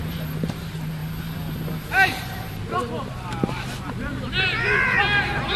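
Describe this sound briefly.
Scattered shouted calls from players and people on the sideline across an open rugby pitch.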